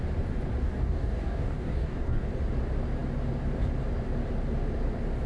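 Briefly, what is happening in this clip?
A double-decker bus's diesel engine running on the road, heard from on board.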